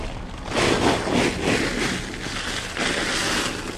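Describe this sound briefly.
Homemade compost tipped from a bucket onto a layer of cardboard, pouring and rustling with a crackle of crumbs hitting the cardboard.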